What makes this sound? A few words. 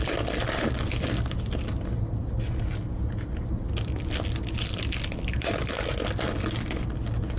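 card pack wrapper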